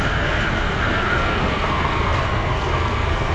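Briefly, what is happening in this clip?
Motorcycle engine and wind rush heard from the moving bike.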